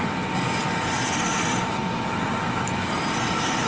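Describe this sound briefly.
Wood lathe running with a steady whine while a 5/16-inch wrench is held against the spinning wooden tenon as a size gauge.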